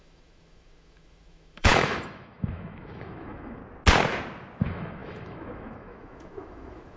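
Two shotgun shots about two seconds apart, each followed by a fainter echo less than a second later.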